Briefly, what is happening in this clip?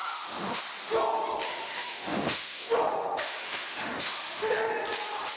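Step routine: sharp hand claps and body slaps with foot stomps on a stage floor, struck in rhythmic patterns with short shouts in between.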